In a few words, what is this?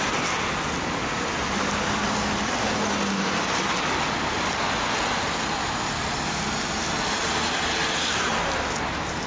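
vehicle horn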